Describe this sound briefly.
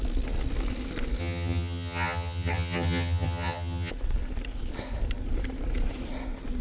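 A mountain bike riding fast along a dirt trail: continuous low tyre and wind rumble, with frequent sharp clicks and rattles from the bike over bumps.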